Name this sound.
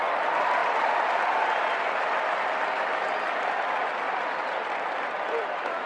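crowd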